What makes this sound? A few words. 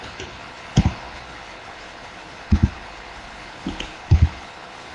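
computer mouse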